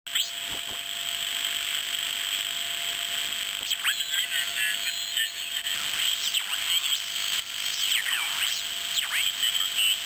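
Amateur-band audio from a 3.5 MHz crystal set with a beat frequency oscillator and one-transistor amplifier, cutting in suddenly under half a second in: steady hiss and a constant whistle, with heterodyne whistles sweeping up and down in pitch and snatches of unintelligible sideband voice as the dial is tuned across 80-metre signals.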